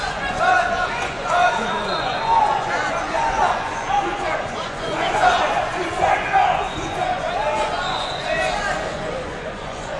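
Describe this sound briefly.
Busy wrestling tournament hall: many overlapping voices of coaches and spectators shouting and talking. Several short, shrill referee whistle blasts cut through, with occasional thuds of bodies hitting the mats.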